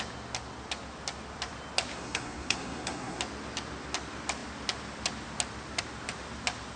Hambleden, Henley-on-Thames, UK - The Peace and Tranquility of Hambledon Graveyard
The wind was up, the Copper Beech was fluttering in the breeze and the Jackdaws nesting in the bell tower were chattering to their young. The St George flag of England was fluttering in its self-importance and its lanyard flapped and clacked in rhythmic accompaniment. Sony M10 Rode Videomic Pro X with custom fluffy.
21 May 2017